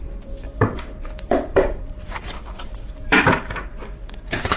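Tarot cards being handled on a tabletop: a handful of separate soft slaps and clicks as cards are drawn and set down.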